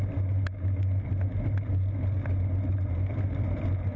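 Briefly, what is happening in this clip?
Steady, loud low rumble from a seat-post-mounted GoPro Hero 2 in its housing, picking up road vibration and wet tyre noise as the bicycle rolls along a rain-soaked paved path.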